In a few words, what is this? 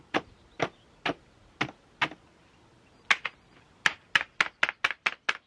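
filter tapping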